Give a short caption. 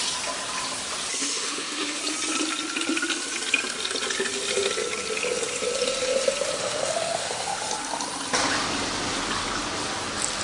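Water running from a tap into a plastic Nalgene bottle.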